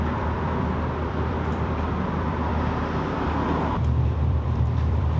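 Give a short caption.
Liquid running into a container over a steady low kitchen hum.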